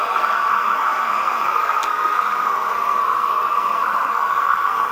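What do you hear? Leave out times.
H0-scale model tram running on its layout track.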